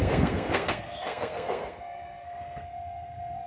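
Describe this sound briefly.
A Sotetsu 11000 series electric train passes over a level crossing.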